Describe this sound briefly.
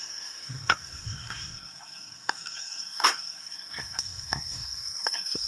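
Steady high-pitched drone of insects, with soft footsteps on a dirt path and scattered sharp clicks.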